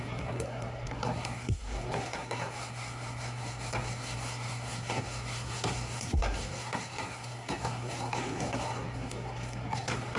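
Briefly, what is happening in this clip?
Wooden spoon stirring pumpkin seeds as they dry-roast in a metal frying pan: the seeds rattle and scrape with many small clicks, and the spoon now and then knocks louder against the pan. A steady low hum runs underneath.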